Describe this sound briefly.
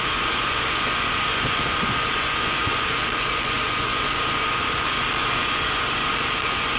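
A fishing boat's engine running steadily and loudly, with a steady hum and no change in speed. The hiss of the boat's water-spray jets is mixed in with it.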